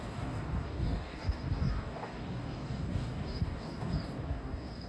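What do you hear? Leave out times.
Outdoor ambience: a low rumble with scattered knocks, over which small birds give short chirps in twos and threes.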